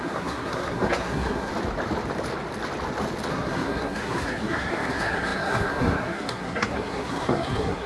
Early morning recording from a boat at the bay - rooster, waves splashes, some jumps, and swims...
AB stereo recording (17cm) made with Sennheiser MKH 8020 on Sound Devices MixPre-6 II.
Ege Bölgesi, Türkiye, 19 September 2022